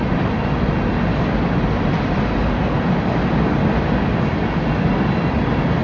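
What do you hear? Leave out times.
Steady low outdoor rumble with no distinct events.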